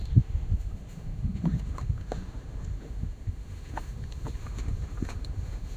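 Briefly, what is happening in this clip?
Steady low wind rumble on the microphone, with faint scattered splashes and ticks as a hooked carp thrashes at the lake surface.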